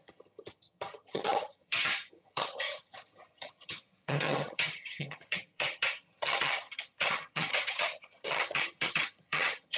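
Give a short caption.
Hands opening a black metal card tin and handling its packaging on a glass counter.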